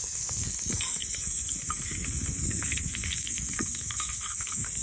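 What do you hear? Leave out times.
Breaded lamb chop cutlet deep-frying in oil in a cast iron skillet.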